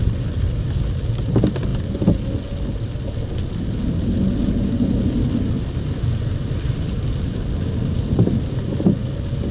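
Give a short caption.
Inside a car in heavy rain.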